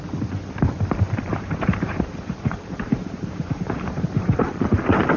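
Horse hoofbeats clip-clopping on a rocky trail, irregular knocks that come thicker and louder about four and a half seconds in, over the low hum of an old film soundtrack.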